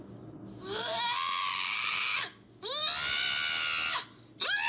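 Cat yowling: three long, loud, drawn-out calls, each rising in pitch at the start and then held.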